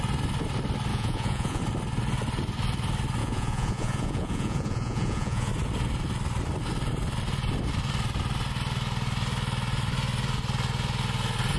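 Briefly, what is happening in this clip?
Kirloskar 15 hp power tiller's single-cylinder diesel engine running steadily under load while rotary tilling soil.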